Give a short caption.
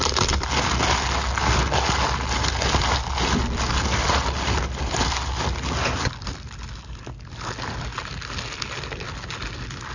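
Close-up kitchen handling sounds: utensils clicking and scraping in a bowl of food.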